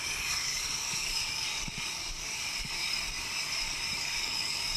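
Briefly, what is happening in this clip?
Twin jet engines of an F/A-18 running at the catapult, a loud steady jet noise.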